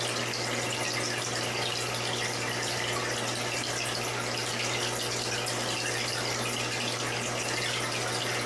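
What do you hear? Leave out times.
Saltwater aquarium's water circulation running: a steady trickling and bubbling of water over a constant low hum.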